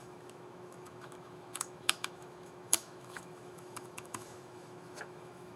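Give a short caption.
Dell Vostro 5501 laptop key cap being snapped onto its plastic scissor retainer.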